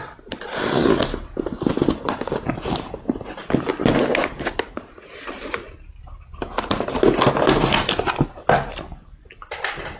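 Packing tape being torn off a cardboard box and the flaps pulled open: irregular bursts of ripping and rustling with sharp snaps.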